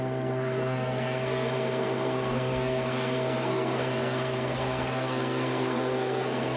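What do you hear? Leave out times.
Stihl two-stroke handheld leaf blower running steadily: a constant engine tone under a rush of air.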